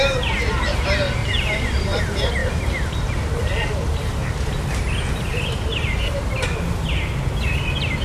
Sound effects > Natural elements and explosions
Suburban American Spring Meadow - Breeze, Birds, Metro Trains
atmosphere, relaxing, spring